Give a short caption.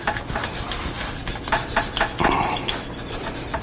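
Small brush scrubbing a soapy four-piston motorcycle brake caliper: quick rasping strokes in spells, with a couple of light knocks on the metal.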